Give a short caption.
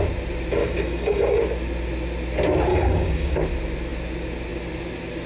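Wooden kitchen drawer pulled open and pushed shut, with utensils clattering inside as they are rummaged through: a string of separate knocks and rattles.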